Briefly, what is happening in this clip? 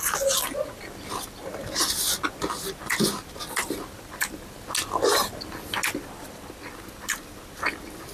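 Close-miked mukbang eating sounds: a man chewing and biting on a mouthful of rice and spicy porcupine meat eaten by hand, with irregular wet smacks and crunches.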